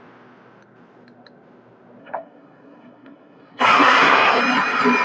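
A WORKPRO 20V cordless drill/driver starts about two-thirds of the way in and runs with a steady motor whine, driving a pan-head pocket-hole screw into wood. Before it there are only faint clicks and a light knock.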